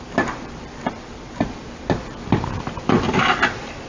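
Chef's knife cutting through a cooked meatloaf in an enamelware roasting pan, the blade tapping against the pan: about seven sharp taps roughly every half second, with a rougher scraping stretch near the end.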